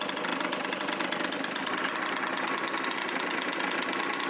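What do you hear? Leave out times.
Yamaha Aerox 50cc two-stroke scooter engine running steadily.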